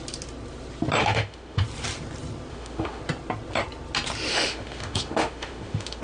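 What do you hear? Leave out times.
Rolling pin working a sheet of dough on a countertop: irregular knocks and clacks as the pin rolls, shifts and is pressed down, a few of them sharper.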